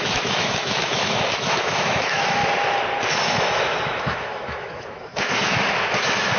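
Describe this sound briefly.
Glock pistol fired in rapid strings of shots, each sharp crack trailing off in a ringing echo.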